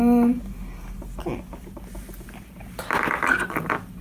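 A voice humming a held, wavering note that stops about half a second in, then, about three seconds in, a brief loud clatter of small hard objects knocking together.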